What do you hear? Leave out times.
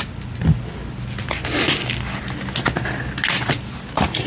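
Trading cards in plastic holders and their packaging being handled: scattered rustles, clicks and brief tearing sounds.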